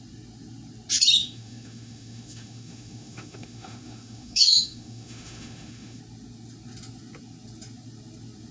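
Two short, shrill chirps about three and a half seconds apart, over a steady low hum.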